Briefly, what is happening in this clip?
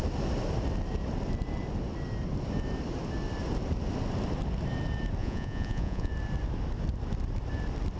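Wind rushing over the microphone in flight, with a paragliding variometer giving runs of short beeps whose pitch shifts from beep to beep, signalling that the glider is climbing.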